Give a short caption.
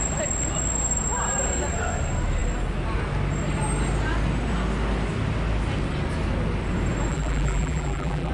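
Busy city street ambience: a steady rumble of buses and cars, with passers-by talking.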